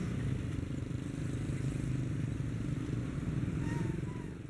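Motorcycle engines and road traffic running close by, a steady low engine hum that fades out near the end.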